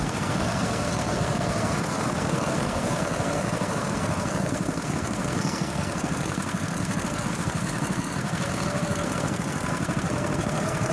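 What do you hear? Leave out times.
Small go-kart engines running as the karts drive around the track, a steady mechanical noise that neither rises nor falls much.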